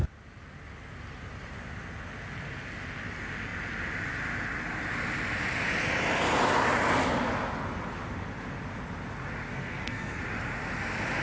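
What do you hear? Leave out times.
Wind buffeting the microphone over the rumble of a moving car for about the first two thirds. After a sudden cut, a diesel locomotive hauling a train is heard approaching.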